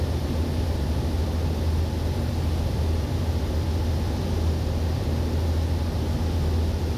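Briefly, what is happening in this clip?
Harvest machinery running steadily: a constant deep engine hum with an even rushing noise over it.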